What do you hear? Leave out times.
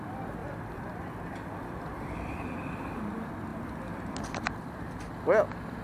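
Car engines rumbling low and steady at parking-lot speed.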